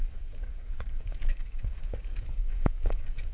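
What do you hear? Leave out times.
Bicycle rolling over a rough concrete lane.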